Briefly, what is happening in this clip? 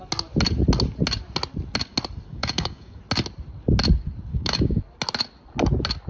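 A hammer drives metal tent stakes into the ground, tightening the guy lines of a star tent.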